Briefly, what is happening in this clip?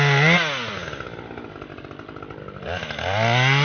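A vehicle engine revving up and down in several pulls as it drags a log over the ground.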